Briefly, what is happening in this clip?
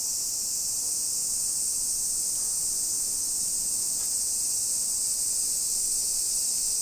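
A chorus of summer cicadas droning steadily in the trees: an unbroken, high-pitched buzz.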